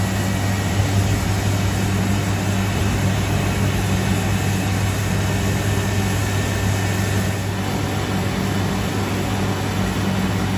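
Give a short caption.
Steady hum with a broad even hiss, the running noise of a commercial kitchen's extraction fan and gas range burner, with no distinct events.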